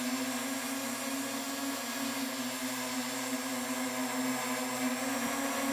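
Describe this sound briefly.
Octocopter's eight electric motors and propellers humming steadily, heard from a camera mounted on the drone.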